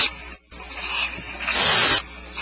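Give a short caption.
Barn owl nestlings hissing.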